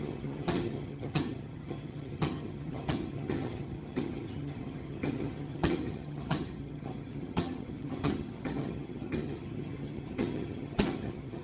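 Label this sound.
train wheels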